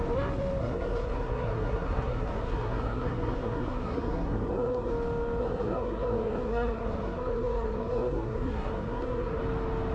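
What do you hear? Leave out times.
Ferrari 812 GTS's naturally aspirated V12 with a Novitec exhaust, heard from the driver's seat while cruising on the motorway. The engine note eases down slowly and steps at several gear changes.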